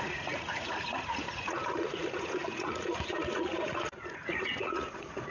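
Liquid sloshing, with small irregular clicks and pops, as a wooden spoon stirs yogurt-based yakhni in a steel cooking pot on a gas burner. A steady background hiss drops away suddenly about three and a half seconds in.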